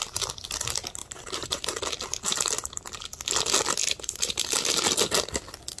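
Thin clear plastic packaging bag crinkling and crackling as it is handled in the hands, with a watch inside it, in a rapid, irregular run of crackles that stops suddenly.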